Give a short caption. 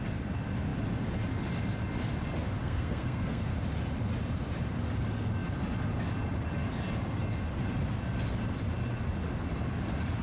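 Double-stack intermodal train's loaded well cars rolling past: a steady, loud wheel-and-rail rumble with scattered clicks of wheels over rail joints and a faint, steady high-pitched whine above it.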